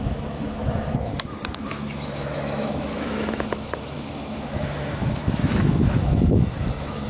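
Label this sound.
aircraft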